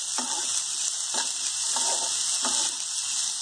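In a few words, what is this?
stir-fry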